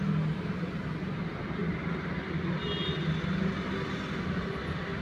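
Battery-powered toy bullet train running along its plastic track: a steady whir from its small electric motor and wheels. It is running smoothly now that the track sits the right way round.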